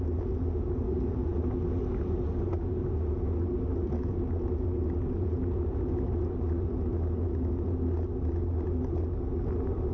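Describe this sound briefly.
Steady, loud wind rumble on a GoPro Hero5 Session's microphone riding on a road bike at speed, with no break.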